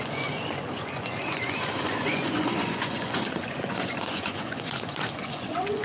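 Water from a garden hose trickling into a shallow concrete channel, with faint bird chirps and a few sharp clicks about four and five seconds in.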